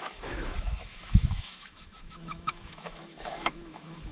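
Light clicks and knocks of a fishing rod being handled in a wooden boat, with one dull thump about one and a half seconds in.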